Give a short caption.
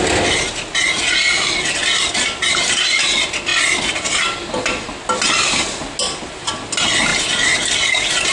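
A wooden spoon stirs sugar into instant coffee in a stainless steel saucepan, making a continuous irregular scraping and swishing against the bottom and sides of the pot.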